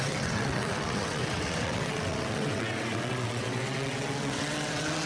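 Engines of several stock cars running hard on a dirt track, revving as they race around the oval.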